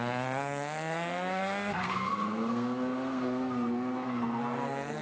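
Rally car engine revving hard, the pitch climbing, with a sharp break about two seconds in as it shifts, then revs rising and falling as the car slides through a turn with tyres squealing.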